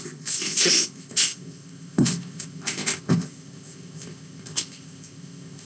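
Scissors cutting open a paper mailing envelope and the envelope being handled: a string of irregular snips, clicks and paper rustles.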